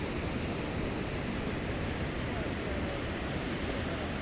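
Steady rush of river water pouring over a spillway and churning below it, with a low rumble of wind on the microphone.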